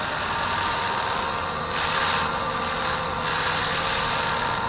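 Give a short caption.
Blade 230S V2 electric RC helicopter hovering low, its brushless motor and rotor blades making a steady whine over a rushing hiss.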